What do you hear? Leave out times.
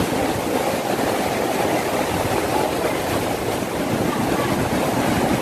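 Sea surf: small waves breaking and washing up the shore in a steady rush of water noise.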